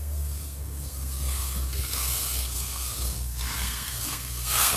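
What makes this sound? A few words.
hiss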